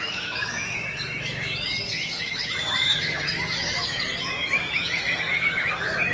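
Several caged white-rumped shamas singing at once: a dense, overlapping chorus of rapid whistles, chirps and trills.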